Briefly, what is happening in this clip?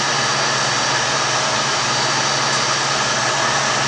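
Electric heat gun running steadily, a constant whirring blow of hot air used to pop air bubbles in a wet coat of white acrylic pouring paint.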